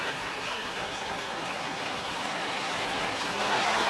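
Steady arena background noise in a near-empty basketball arena: an even wash of piped-in crowd sound with no distinct events, growing a little louder near the end.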